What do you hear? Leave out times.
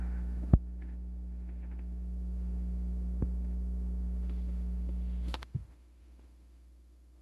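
Loud electrical mains hum with a stack of steady overtones.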